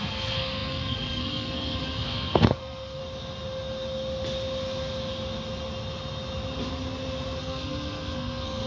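Automatic car wash heard from inside the car: a steady rush of water spray and wash machinery with a constant hum, and one sharp thump about two and a half seconds in.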